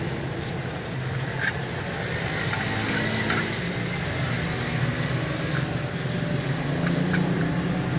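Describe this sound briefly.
Steady low engine-like hum with street traffic noise, and a few light clicks.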